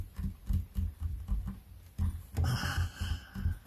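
Fingers pressing and tapping a strip of polymer clay against a cutting mat: a run of soft low thumps, several a second, with a short breathy rustle about two and a half seconds in.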